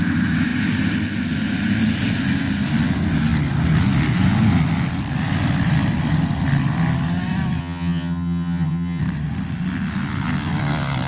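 A whole field of motocross bikes' engines revving hard together as the pack launches off the start and accelerates away. The pitch wavers up and down, and the sound drops abruptly near the end.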